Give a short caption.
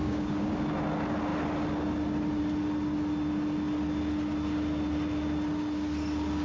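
Terminal machinery of a Montaz Mautino detachable gondola running: a steady mechanical hum with one constant tone and a low rumble. A few short clicks come as cabins roll through the station.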